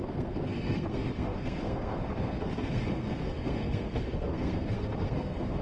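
A moving passenger train's steady rumble, with wind buffeting the microphone.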